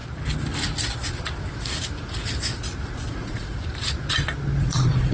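Mostly near silence with faint clicks and taps from handling a small loudspeaker's steel frame and field-coil housing, and two sharper clicks about three and a half and four and a half seconds in.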